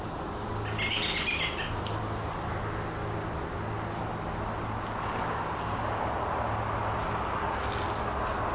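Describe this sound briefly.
Evening woodland ambience.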